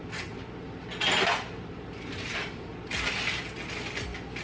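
Several irregular short scraping and rasping strokes from handling in the kitchen, the loudest about one and a half seconds in, over a steady low hum.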